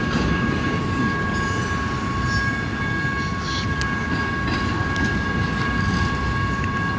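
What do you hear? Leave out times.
Long BNSF double-stack intermodal freight train rolling past a grade crossing: a continuous rumble of well cars on the rails.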